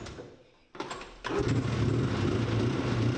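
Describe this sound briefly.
Snowmobile engine being started.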